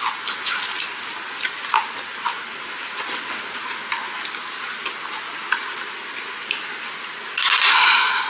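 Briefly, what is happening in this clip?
Close-up eating sounds: small clicks of chopsticks and rustling of leaves as a wrap of herring gwamegi in greens is put together.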